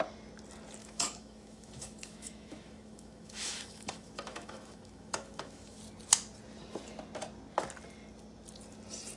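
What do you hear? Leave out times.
Kitchen shears snipping excess fat off raw pork spare ribs: irregular sharp snips and clicks of the blades, about a dozen scattered through the stretch, with handling of the meat in a foil pan between them.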